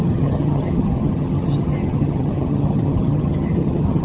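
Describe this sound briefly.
Road and engine noise of a moving car, heard from inside the cabin: a steady low rumble of tyres and engine.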